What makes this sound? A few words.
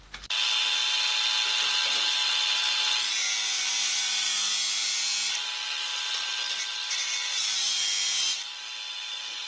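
angle grinder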